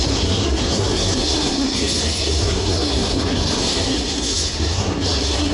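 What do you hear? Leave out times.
JR East E531-series electric multiple unit passing close by: a steady rumble and rattle of steel wheels on the rails, with faint wheel squeal now and then as the long train goes by.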